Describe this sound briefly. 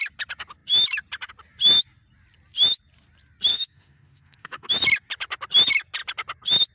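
Female grey francolin calling over and over.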